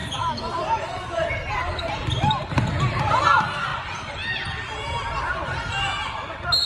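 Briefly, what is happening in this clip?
Basketball bouncing on a hardwood gym court as it is dribbled, under the continuous talk and shouts of spectators in a large gym.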